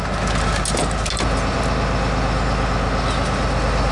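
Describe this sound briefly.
Squid-fishing boat's engine and deck machinery running with a steady low drone.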